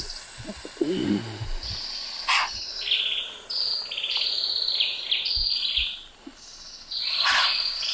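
Forest birds and insects chirping in pulsing high-pitched trills, with three short hisses, the loudest about two-thirds of the way through.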